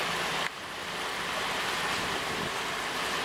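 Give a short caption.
A boat's engine running steadily, a constant low drone, under loud rushing water and wind noise on the microphone as the boat moves through choppy sea.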